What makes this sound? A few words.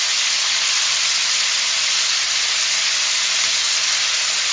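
deep frying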